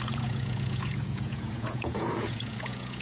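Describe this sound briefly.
Kayak on open water.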